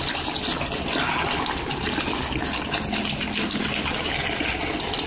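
Coconut-milk chicken curry simmering in an electric skillet, bubbling with many small irregular pops and crackles, as a spoon stirs through it.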